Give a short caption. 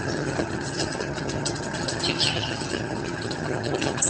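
Wings of house sparrows fluttering as they fly in and out, with many scattered short high chirps, over a steady low hum.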